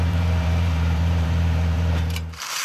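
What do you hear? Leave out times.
Bobcat skid-steer loader's diesel engine running at high throttle while it dumps a bucket of crushed gravel.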